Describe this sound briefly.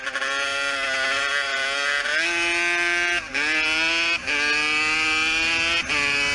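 Yamaha sport quad's engine heard from onboard, running hard with wind rushing past.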